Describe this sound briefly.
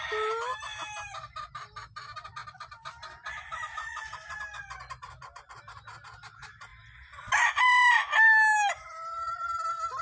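Roosters crowing again and again, one crow often overlapping another, with hens clucking between the crows.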